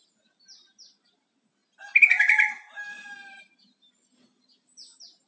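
Yellow-vented bulbul singing: a loud, bubbly phrase of several notes about two seconds in, lasting about a second and a half. Before and after it come pairs of short, high, down-slurred chirps.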